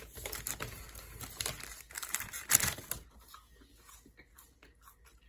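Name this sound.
paper wrapping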